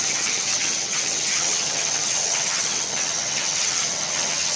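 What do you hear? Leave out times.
Automatic vertical form-fill-seal pouch packing machines running steadily, a continuous mechanical clatter over a steady high-pitched hiss and a low hum.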